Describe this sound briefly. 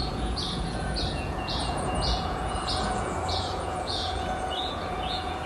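Dawn chorus of many birds calling on farmland.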